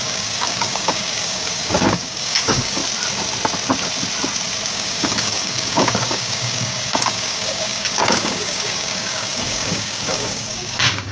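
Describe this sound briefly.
A pan of diced vegetables in tomato sauce simmering on a gas burner: a steady faint sizzle, with scattered sharp clicks and pops through it.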